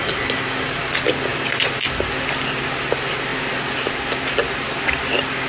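Chewing and handling of a seaweed-wrapped pork floss rice ball: scattered soft mouth sounds and small sharp clicks over a faint steady low hum.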